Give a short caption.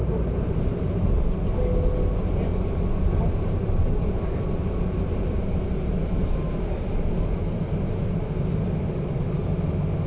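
Interior ride noise of an Otokar Kent C city bus on the move.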